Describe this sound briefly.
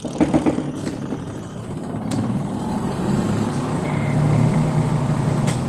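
Spin dryer of a twin-tub washing machine running, its motor humming steadily as the basket spins.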